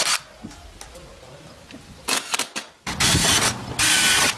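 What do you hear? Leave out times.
Cordless drill driving screws into a door hinge.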